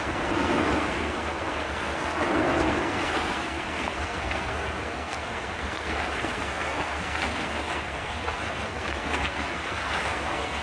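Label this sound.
waves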